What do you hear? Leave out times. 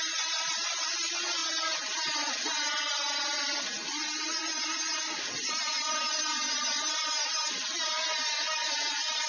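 Handheld grinder with a high-speed sanding wheel grinding down fiberglass on a boat hull: a steady high motor whine over a harsh grinding hiss, broken off sharply a few times.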